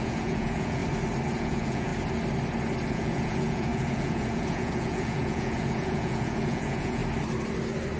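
A boat's engine idling: a steady, low mechanical drone with unchanging hum tones.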